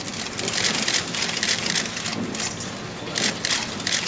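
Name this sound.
applause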